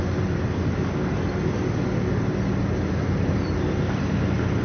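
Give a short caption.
Steady low hum of a pusher tug's diesel engine driving a fully loaded push convoy of barges upstream, with wind noise on the microphone.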